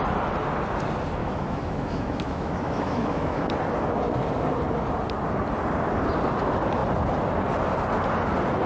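Steady outdoor rushing noise, like wind or distant traffic, that swells toward the end, with a few faint clicks.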